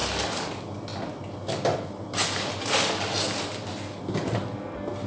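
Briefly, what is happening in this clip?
Food containers and plastic bags being shifted about on the shelves of an open refrigerator: a run of uneven knocks, clatters and rustles.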